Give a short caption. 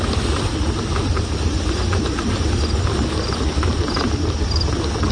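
Steady low rumble of a Halo Rover hoverboard rolling across grass.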